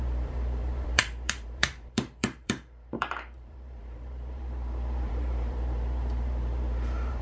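Brass-headed hammer tapping a pin punch to drive the hammer pin out of a Savage 720 shotgun's trigger assembly: about six quick metallic taps starting a second in, then two lighter ones, over a steady low hum.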